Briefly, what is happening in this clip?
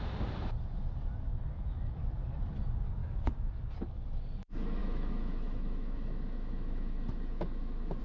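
Steady road and engine noise of a car being driven, heard from inside the cabin, with two brief dropouts where the footage is cut.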